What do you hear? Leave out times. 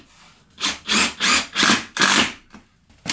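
Cordless drill-driver run in a string of short bursts.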